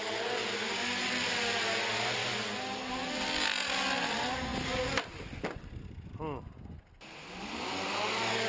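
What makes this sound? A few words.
quadcopter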